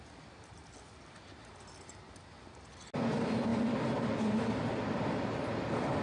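Low background noise, then about three seconds in a loud vehicle noise with a steady low hum cuts in abruptly.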